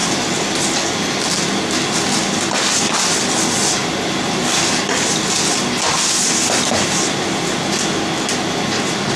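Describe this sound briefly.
Salt mixture being rubbed by hand into a raw pork ham in a plastic container for dry curing: soft rustling and scraping of salt over the meat, with a few light knocks scattered through.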